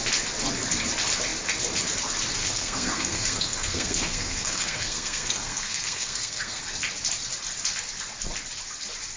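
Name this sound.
thunderstorm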